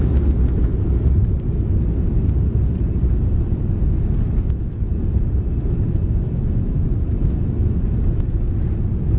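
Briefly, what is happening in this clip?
An Airbus A340-300's takeoff roll heard from inside the cabin: its four CFM56 engines at takeoff power with a deep, steady rumble from the wheels on the runway.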